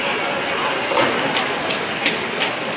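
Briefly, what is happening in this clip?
Background chatter of people at an indoor swimming pool.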